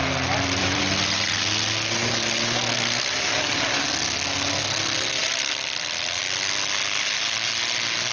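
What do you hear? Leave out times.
Several compact demolition derby cars' engines revving hard, their pitch rising and falling again and again as they push and ram one another on the dirt track.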